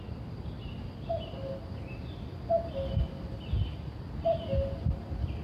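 Male common cuckoo calling its two-note falling "cuck-oo", about four times, roughly every second and a half. Fainter high chirps from other birds and a few low thumps run underneath.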